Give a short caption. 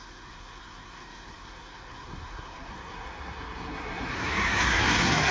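An SJ X2 electric high-speed train passing the level crossing at speed.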